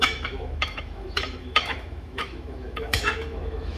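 Metal chopsticks clicking and scraping against a black iron serving platter while grilled hairtail is picked apart: about ten sharp, irregular clicks. A low steady hum lies underneath.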